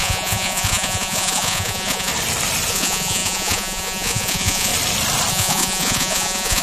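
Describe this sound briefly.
Chicken karahi frying hard in the pan over a gas burner turned up to high flame, a steady sizzling hiss with a low rumble under it: the final restaurant-style roasting (bhunai) of the dish.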